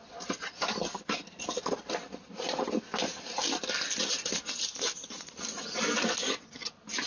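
Rustling and crinkling of a paint-by-number canvas and a plastic-wrapped strip of paint pots being handled and laid out, with light taps as pieces are set down.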